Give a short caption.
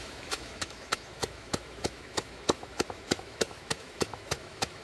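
Wooden pestle pounding red chilies and garlic in a wooden mortar.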